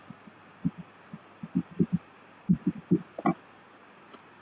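Computer keyboard keystrokes: about ten dull, irregular taps, the loudest and sharpest about three and a half seconds in, over a faint steady hiss.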